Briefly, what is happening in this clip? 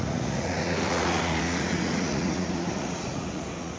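Diesel engine and tyres of an Isuzu FVM wingbox truck passing close by.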